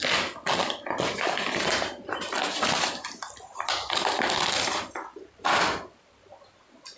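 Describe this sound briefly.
Sheet of stickers crinkling and rustling as hands handle it, in irregular bursts.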